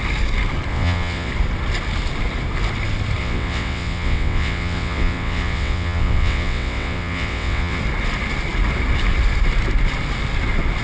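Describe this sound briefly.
A dragon boat under way with the crew paddling: water rushing and splashing along the hull, fairly quiet and steady, with low wind rumble on the microphone.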